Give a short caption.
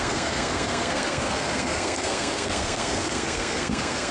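Mountain creek rushing over rocks.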